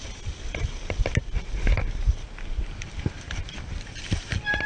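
Mountain bike clattering over a rough, wet trail: a string of sharp knocks and clacks as the tyres hit roots and rocks, the loudest about one and a half and two seconds in, over steady tyre and riding noise. Two short squeaks come near the end.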